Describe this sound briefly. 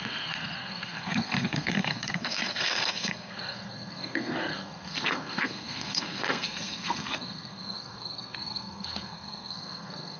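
Crickets chirping steadily in the background.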